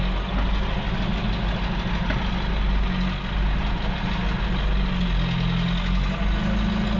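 Vintage truck's engine running at low revs as the truck moves slowly, a steady low drone.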